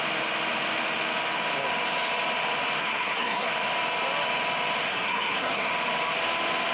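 Engine of a truck-mounted crane running steadily, with a steady whine over it.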